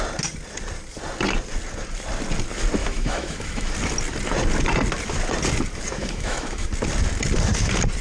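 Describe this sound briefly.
Downhill mountain bike ridden fast over rough trail: tyres rumbling over rocks and gravel, with frequent irregular sharp rattles and knocks as the bike hits bumps, and a low wind rumble on the microphone.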